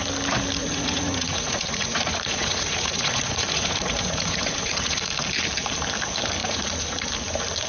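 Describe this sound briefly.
Eggs frying in a skillet on a Coleman propane camp stove.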